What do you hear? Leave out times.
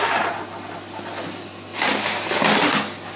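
Handling noise from a metal (alloy) iPhone bumper frame as a hand moves it about on a wooden table top: light scraping with small clicks.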